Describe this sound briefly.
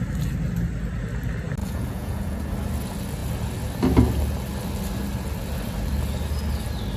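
Cooking sounds.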